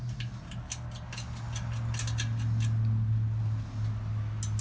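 Light metallic clicks and taps of a small engine's sheet-metal muffler being fitted onto the exhaust port by hand: a scatter of sharp ticks in the first three seconds and a few more near the end, over a faint steady low hum.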